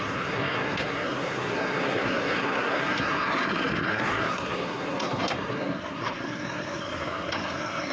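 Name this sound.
vehicle engine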